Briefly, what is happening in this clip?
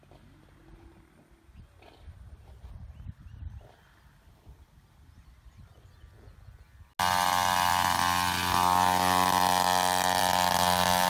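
Small engine of a motorised knapsack sprayer running steadily at high speed.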